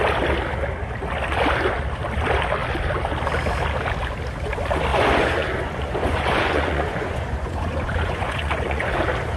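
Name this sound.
waves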